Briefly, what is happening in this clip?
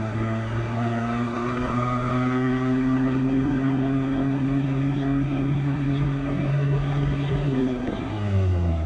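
Motorcycle engine running under way.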